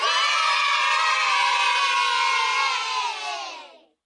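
A crowd of children cheering and shouting together, fading out over the last second.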